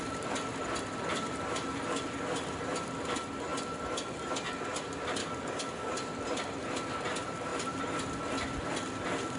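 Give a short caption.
Round dishwasher-tablet pressing and pillow-bag packing line running: a steady machine hum with fast, evenly repeating clicks and a thin steady high tone.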